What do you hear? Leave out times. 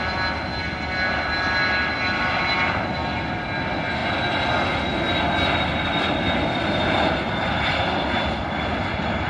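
The twin Pratt & Whitney Canada PW306D1 turbofans of a Cessna Citation Latitude spooling up to takeoff thrust.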